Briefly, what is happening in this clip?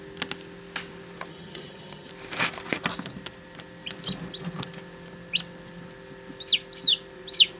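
Steady hum of an incubator.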